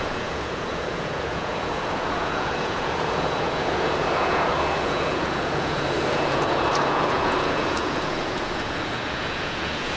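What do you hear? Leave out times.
Jet airliner engines running as aircraft land.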